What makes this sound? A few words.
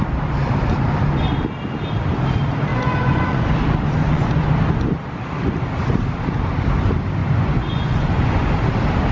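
traffic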